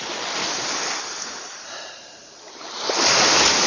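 Surf washing on the shore in two swells of rushing noise, the second louder, near the end.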